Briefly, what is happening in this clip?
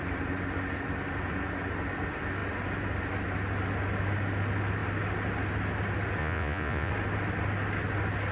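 Panasonic top-loading washing machine's tub spinning at speed in its spin cycle.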